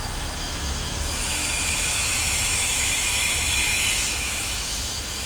Soundscapes > Urban
Tirana Residential amb1
A quiet morning in a residential street in Tirana, Albania. Schoolyard in the background, a neighbour using a grinder nearby, some cars. 2 x Micbooster EM272 mics in AB stereo (+/- 80cm)
albania, ambiance, ambience, city, field-recording, grinder, schoolyard, Shqiptar, tirana, urban